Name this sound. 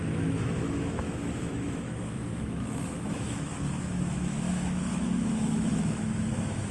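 car engine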